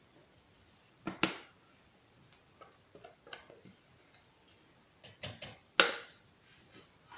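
Spatula and stainless steel mixing bowl knocking and scraping as cake batter is emptied into the mould: sharp clicks and knocks, loudest around one and a half seconds in and again around six seconds in, with faint ticks between.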